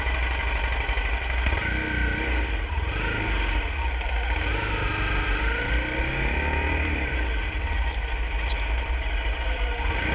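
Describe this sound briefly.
Honda CRF250 dirt bike's single-cylinder four-stroke engine running under way, with a heavy low rumble.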